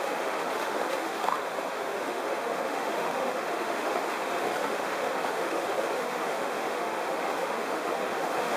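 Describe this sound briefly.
Whitewater rapids rushing steadily, with a few faint knocks.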